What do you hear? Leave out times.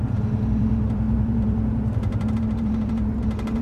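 Steady low drone of a running motor vehicle engine, holding one constant hum with no change in level.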